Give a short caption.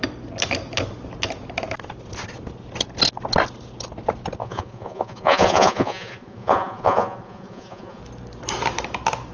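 Irregular metal clicks and clinks from a gear puller working the planet carrier off a GMAC hub motor's axle, and from the puller being taken off the motor.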